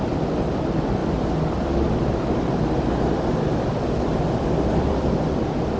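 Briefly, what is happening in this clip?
MTR Light Rail trains running through the station, a steady rumble of wheels and motors.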